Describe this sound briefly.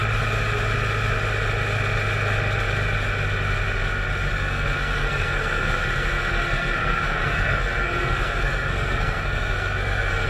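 Motorcycle engine running steadily at cruising speed, its pitch drifting slightly, heard from a camera mounted on the bike with rushing wind noise.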